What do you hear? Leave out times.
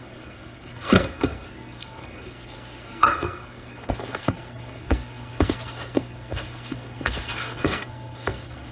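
Wet hands pinching off and shaping sticky bread dough in a plastic tub: irregular soft slaps, squelches and knocks.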